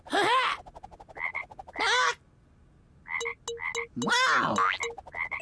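Frog croaking: about four separate croaks, each rising and then falling in pitch, with short clicking blips between them around the middle.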